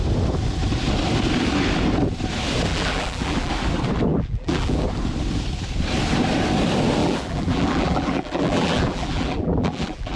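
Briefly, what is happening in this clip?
Wind rushing over the camera's microphone while snowboarding downhill, mixed with the board sliding and scraping over soft spring snow. The noise surges and eases unevenly, with a couple of brief lulls.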